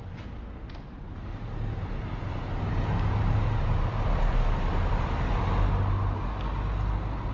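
A car driving over cobblestones, its engine and tyre noise swelling over a few seconds and easing off near the end.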